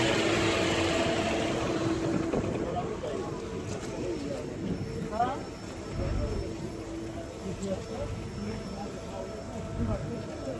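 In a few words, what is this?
car engine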